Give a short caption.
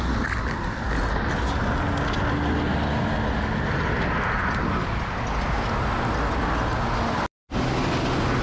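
Steady road and traffic noise with car engines heard among it, mixed with the rush of air over the microphone on a moving bike.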